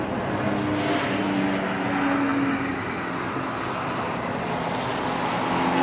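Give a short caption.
An engine humming, its pitch shifting in small steps.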